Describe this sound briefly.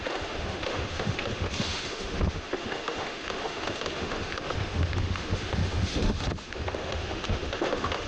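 Mountain bike riding down a wet dirt trail: a steady rushing noise of tyres and rain with a low rumble, broken by frequent clicks and knocks as the bike rattles over roots and rocks.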